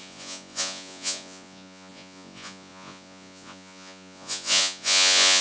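Wrapping paper on a gift box being picked at and rustled, with a few sharp crinkles, then paper tearing loudly for about a second and a half near the end.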